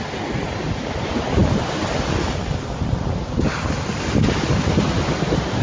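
Surf breaking and washing up a sandy beach, with wind buffeting the microphone in low gusts, the strongest about halfway through.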